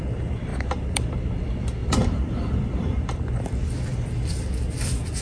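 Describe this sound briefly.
Steady low room hum with a few scattered light clicks and taps.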